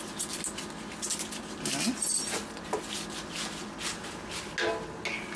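Curly kale leaves being torn from their stems by gloved hands on a wooden cutting board: scattered short, crisp rustles and snaps, the loudest near the end, over a faint steady hum.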